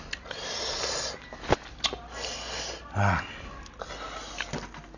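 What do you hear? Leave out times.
A cleaver chopping boiled pork on a plastic cutting board, giving single sharp knocks at irregular intervals. Several loud breathy hisses and sniffs come in between.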